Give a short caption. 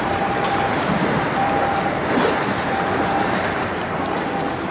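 Steady rushing wash of wind and water as a general cargo ship passes close by, its bow wave breaking.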